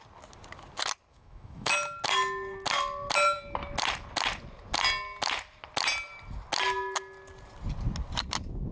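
Ruger 10/22 .22 rimfire rifle fired at steel plates: two single shots, then a quick string of about ten shots over five seconds. Most shots are answered by the ringing clang of a hit steel plate.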